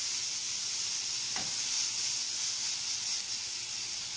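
Diced fresh tomatoes and eggplant sizzling in a non-stick frying pan: a steady high hiss, with one faint tap about one and a half seconds in.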